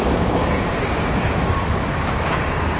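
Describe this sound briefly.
Electric tram running along its track past the camera, amid steady road-traffic noise from cars and buses.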